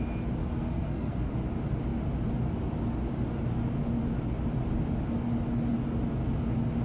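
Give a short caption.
Cabin noise inside a Kyushu Shinkansen train pulling into a station.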